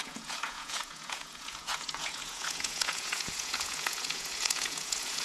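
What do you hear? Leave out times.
Breaded coral trout fillet frying in hot oil.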